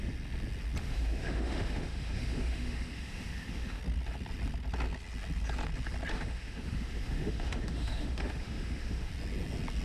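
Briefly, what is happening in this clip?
Bicycle rolling along a dirt forest trail: a steady low rumble of tyres over packed dirt and leaf litter and wind on the microphone, with scattered light clicks and rattles from the bike over bumps.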